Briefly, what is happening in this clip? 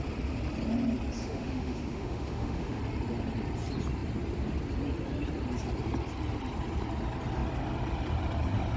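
Street traffic: cars passing on a busy road, a steady noise of engines and tyres.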